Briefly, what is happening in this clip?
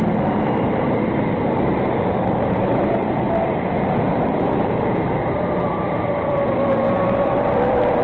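A field of enduro race cars' engines running laps around a paved oval, a loud, continuous din with engine notes rising and falling as cars pass.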